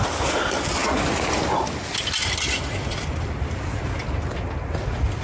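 Light handling noises: a few short clinks and rattles about two seconds in and again near the end, over faint rustling. The diesel engine is not running.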